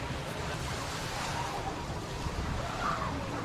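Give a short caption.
Small sea waves washing steadily over a pebble shore, with faint distant voices from the beach now and then.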